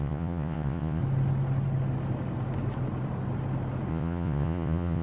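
Motor vehicle engine idling: a steady low hum with a rumble under it, swelling slightly about a second in.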